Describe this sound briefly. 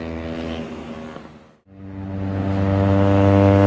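Yamaha 155 cc single-cylinder sport motorcycle speeding past at high revs.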